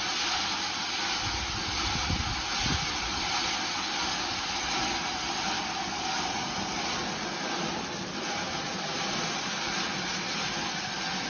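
Manual treadle rice thresher's wire-toothed drum spinning, with a steady whirring hiss as rice stalks are held against it and the grain is stripped off and thrown against the hood.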